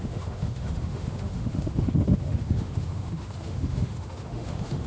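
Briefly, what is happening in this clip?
Wind buffeting the microphone and water washing along the hull of a J24 sailboat under sail, the low wind rumble rising and falling in gusts.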